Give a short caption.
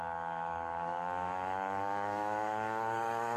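Mini dirt bike's small single-cylinder engine running as the bike rides closer, its pitch climbing steadily.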